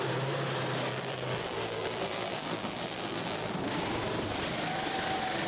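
Rally vehicle engine running loud and steady, with an abrupt change in the sound about a second in.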